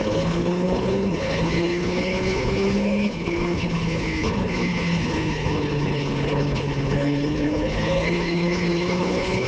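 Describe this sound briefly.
Porsche 911 GT3 Cup race car's flat-six engine heard from inside the cabin, revving up and down as the car accelerates, brakes and changes gear around the circuit.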